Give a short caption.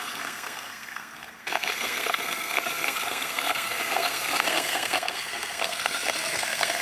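Plastic toy car-carrier truck pushed by hand across a wooden floor, its wheels rolling and rattling, with a whir that rises and falls in pitch as it moves.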